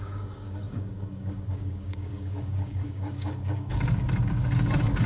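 Cable car gondola running on its haul rope, a steady low rumble inside the cabin. About three and a half seconds in it turns louder, a rattling rumble as the gondola passes over a support tower's rollers.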